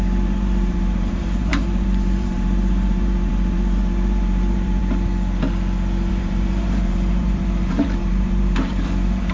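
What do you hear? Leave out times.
Mahindra 1626 compact tractor's diesel engine running at a steady speed while it powers the backhoe, with a few faint knocks.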